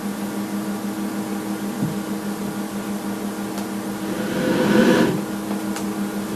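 KUKA LBR iiwa 7 robot arm's joint drives humming steadily while powered, with several steady tones. The hum swells into a louder whir about four seconds in and again near the end as the arm moves.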